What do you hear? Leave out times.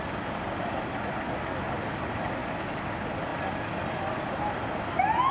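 Steady street traffic noise.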